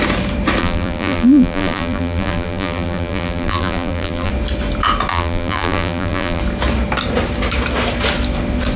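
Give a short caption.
Dried string-bean (sitaw) vegetable crisps being bitten and chewed: crisp crunches coming in irregular clusters.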